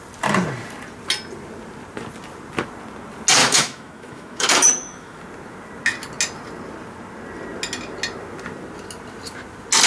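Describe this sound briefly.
Hand tools and small steel parts clinking and tapping against a motorcycle's metal hardware as a nut is worked by hand: irregular sharp clicks.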